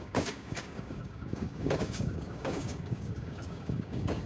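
Sir Syed Express passenger coach running on the track, a steady rumble of wheels on rail broken by about six sharp, irregular clacks as the wheels cross rail joints and points. Heard from an open window of the moving coach.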